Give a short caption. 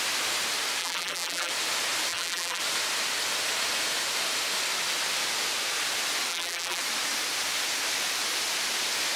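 Steady hissing rush of a 19-metre waterfall plunging into a narrow crevice cave and splashing onto rock and into its pool.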